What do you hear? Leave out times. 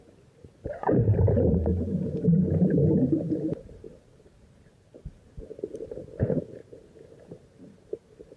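Muffled underwater gurgling and bubbling picked up by a submerged camera, in irregular bursts, with two louder stretches.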